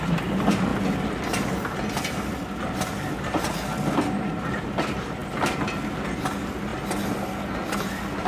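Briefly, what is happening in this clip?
Passenger train hauled by Class 52 'Western' diesel-hydraulic D1062 running past.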